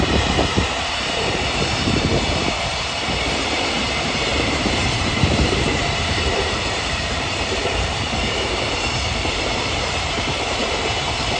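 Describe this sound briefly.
Electric locomotive hauling a long container freight train past.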